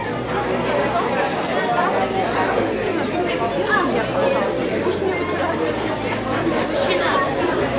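Steady crowd chatter: many people talking at once, with no single voice standing out.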